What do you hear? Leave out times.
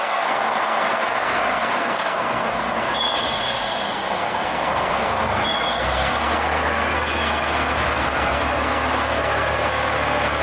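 KiHa 47 diesel railcar pulling away from a station platform: air hissing from the brakes releasing, two short high squeals.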